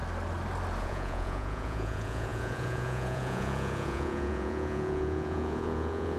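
Yamaha outboard motor running under throttle and pushing a small fishing boat along at speed, its pitch climbing steadily through the second half as the boat speeds up. Water rushes past the hull.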